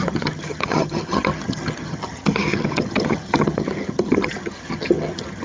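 Sphynx mother cat licking and nibbling at a newborn kitten: a faint run of irregular small clicks and smacks from her mouth, with one sharper click about two seconds in.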